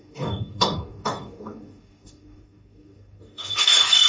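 Barbell gear being handled between lifts: a thud and about three ringing metal clinks in the first second and a half, then, near the end, a loud continuous metallic jangle as the barbell is worked at its plates.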